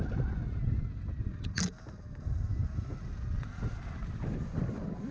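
Sur-Ron electric dirt bike being ridden: a steady rumble of wind buffeting the action-camera microphone and tyres on the trail, with one short, sharp high squeak-like click about two seconds in.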